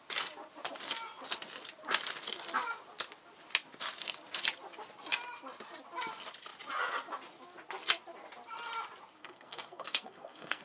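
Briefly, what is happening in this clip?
Chickens clucking now and then over frequent short, sharp crackles and clicks.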